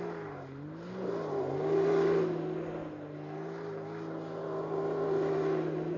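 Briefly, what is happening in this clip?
Can-Am Maverick X3 side-by-side's engine held at high revs while it spins donuts on asphalt, its rear tires spinning and smoking.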